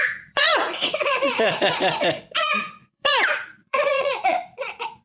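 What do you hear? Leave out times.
Baby laughing hard in several bursts, with high-pitched squeals that fall in pitch.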